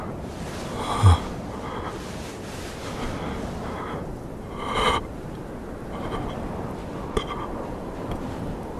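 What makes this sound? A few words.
breathing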